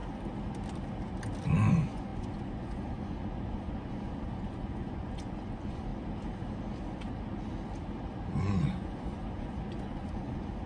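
Steady hum of a parked car running with its air conditioning on, heard inside the cabin. Over it, a man makes two short grunt-like vocal sounds while eating, about one and a half seconds in and again about eight and a half seconds in.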